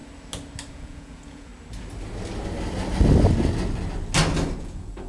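Elevator door sliding along with a rumble that builds and peaks, then stopping with a sharp thud and a smaller knock, after two light clicks about half a second in.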